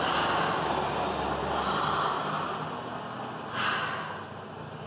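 A girl doing deliberate, forced yawns as a relaxation exercise: a long breathy yawn for about three seconds, then a short sharp breath about four seconds in.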